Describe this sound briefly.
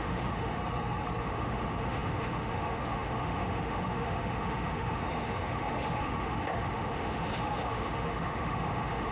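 A steady mechanical hum with several tones in it, with a few light knocks and clicks on top.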